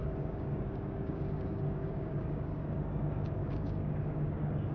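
Passenger ferry's engines running under way: a steady low drone with even noise over it, heard on board. A fainter steady hum above the drone fades out a little over two seconds in.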